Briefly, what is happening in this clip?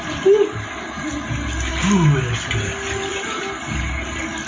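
Bathroom sink tap running while cold water is splashed on the face to rinse after a shave.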